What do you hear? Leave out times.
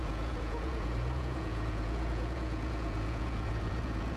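Boat engine running steadily and loudly under way, with water rushing along the hull.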